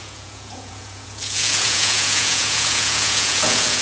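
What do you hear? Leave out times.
Heavy column of water dumping from the large bottom valve of a wooden dousing bucket.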